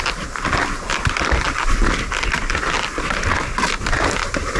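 Footsteps on loose, freshly dug dirt and dry pine needles: an irregular run of small crunches.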